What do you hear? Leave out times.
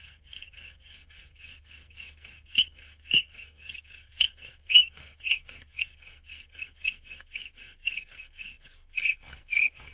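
Hazel bow drill spindle squeaking against its hearth board with each stroke of the bow.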